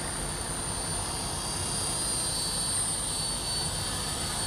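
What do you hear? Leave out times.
Electric Honey Bee King 4 RC helicopter hovering and landing: a steady high-pitched motor whine over rotor noise.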